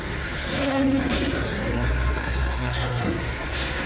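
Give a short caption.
Slurry seal mixing truck's diesel engine running steadily, with several short hisses of released air.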